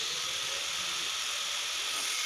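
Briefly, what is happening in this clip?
CNC plasma cutter's torch hissing as it cuts steel plate.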